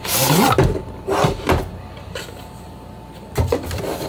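Cardboard packaging handled: the lens's black inner box slides out of its cardboard outer box with a scraping slide that rises in pitch about half a second in. A few light knocks of the box being handled follow, one near the end.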